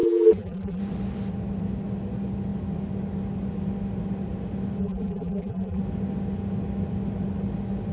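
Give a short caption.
Australian telephone dial tone.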